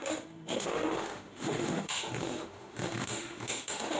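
Two Beyblade Burst spinning tops whirring in a plastic stadium, with repeated sharp clacks as they strike each other and the stadium wall.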